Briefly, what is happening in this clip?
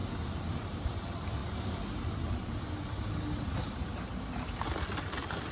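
An engine running steadily with a low rumble.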